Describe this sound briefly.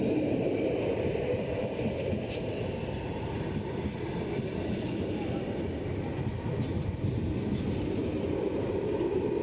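GM G22CU diesel-electric locomotive, with its two-stroke EMD 12-cylinder engine, passing close while hauling a passenger train.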